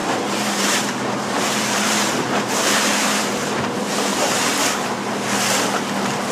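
A small boat's motor running with a steady hum under loud rushing water and wind noise on the microphone. The rush swells and fades about once a second as the hull meets the chop.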